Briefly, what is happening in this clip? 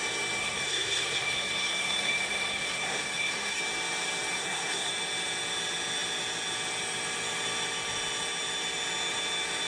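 Flex 12-3 100 wet polisher spinning a 500-grit NSI pad over wet quartz countertop, a steady motor whine.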